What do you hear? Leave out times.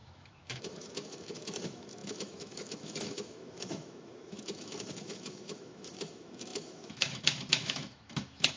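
Typewriter keys struck in fast runs of strikes, with short pauses between the runs.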